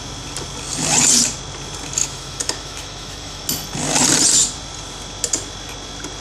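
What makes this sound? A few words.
sewing machine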